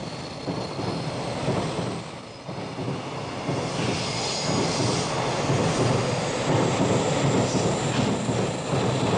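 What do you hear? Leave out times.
JR Freight container train with an EF200 electric locomotive passing close by: a loud, steady rumble and clatter of the container wagons' wheels on the rails, with a few brief high wheel squeals as the train rounds the curve.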